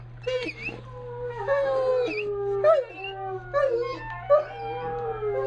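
Bloodhound howling: a run of wavering howls, the longest held a second or more and sliding slowly down in pitch.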